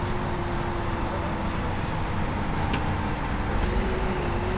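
Airbus EC135 helicopter running on the ground, its twin Turboméca Arrius 2B2 turboshaft engines and rotor making a loud, steady noise with a slightly wavering tone over a low rumble.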